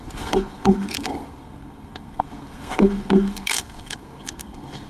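Mallet striking a chisel cutting a mortise into a green hardwood log, thought to be ironbark: two sharp knocks just over half a second in and two more about three seconds in, with fainter taps and scraping between.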